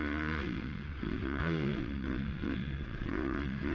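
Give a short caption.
Racing motorcycle engine at full race pace, its pitch climbing and dropping over and over as it is revved out through the gears and shut off into corners.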